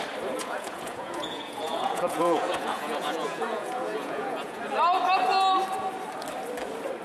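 Background chatter of voices in a large sports hall, with a loud, drawn-out shout about five seconds in that rises and then holds its pitch. Scattered short thuds sound through it.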